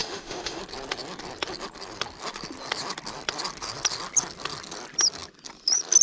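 Baitcasting fishing reel being cranked to wind in line, its gears and handle giving a rapid, irregular ticking. A few short high chirps sound near the end.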